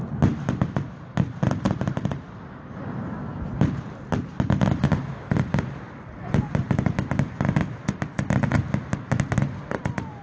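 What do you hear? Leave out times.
Fireworks display: aerial shells bursting overhead with rapid bangs and crackling, coming in dense volleys.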